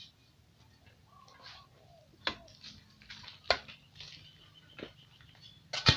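A long-handled digging tool striking a hard earthen termite mound: three sharp strikes, the loudest near the end, with a weaker knock and softer scraping between.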